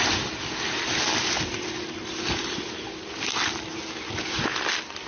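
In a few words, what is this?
billhook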